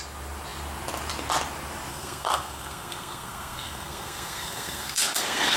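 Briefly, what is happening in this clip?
A few sharp clicks and knocks of small parts and tools handled on a workbench.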